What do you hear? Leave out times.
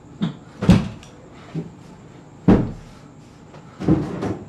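Wooden bedroom furniture being rummaged through: headboard compartment and dresser drawers opened and shut, giving about six separate knocks and clunks.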